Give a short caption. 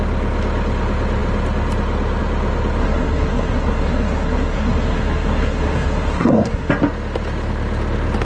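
Massey Ferguson 165 tractor engine running steadily while powering a hydraulic log splitter.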